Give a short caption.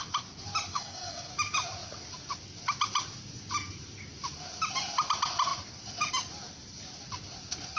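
Purple swamphen calling as a trap lure.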